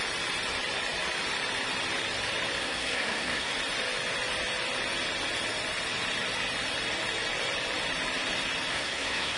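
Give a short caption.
Band sawmill ripping lengthwise through a long teak beam: the blade runs steadily through the wood with an even sawing hiss and a constant high whine.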